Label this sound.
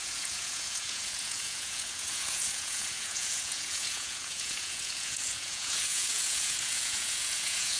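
frying meat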